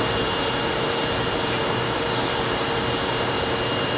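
Steady whirring hum and hiss with a constant high whine: a subway train standing at the platform, its air conditioning and onboard equipment running.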